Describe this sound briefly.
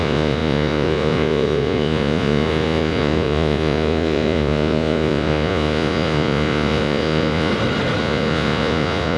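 Container freight train's wagons rolling past in a steady, unbroken rumble of steel wheels on rail, with faint high wheel-squeal tones over it.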